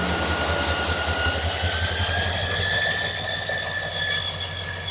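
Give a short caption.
Diesel locomotive sounds: a low engine hum with a high whine rising in pitch.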